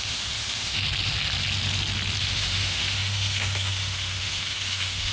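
Chicken thighs and Cubanelle peppers frying in olive oil in a pan over a campfire: a steady sizzle that grows louder about a second in.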